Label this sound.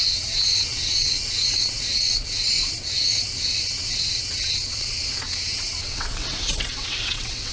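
insects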